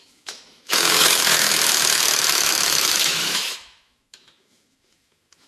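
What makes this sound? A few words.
impact driver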